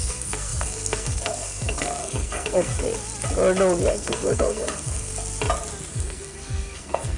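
Spatula scraping and tapping against a frying pan while scrambled eggs are stirred and broken up, with hot oil sizzling underneath. The strokes come steadily, about two or three a second.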